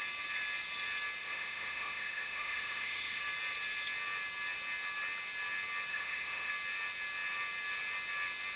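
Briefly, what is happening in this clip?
Boring bar chattering on a light finish cut inside a heat-treated 4140 steel hub on a PM 1440TL lathe.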